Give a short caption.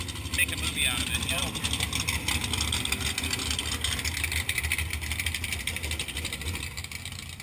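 Golf cart running at low speed: a low motor hum that swells and eases off.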